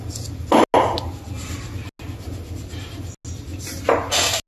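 Sheet of paper handled and slid over a cloth-covered table: a short sharp burst about three-quarters of a second in, and a longer rustle near the end as the sheet is moved. A steady low hum runs underneath, broken by brief dropouts about every second and a quarter.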